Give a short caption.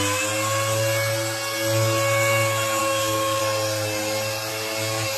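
Air-powered jitterbug palm sander (a cheap Harbor Freight unit) running with a steady high whine while wet sanding clear coat with 2000-grit film.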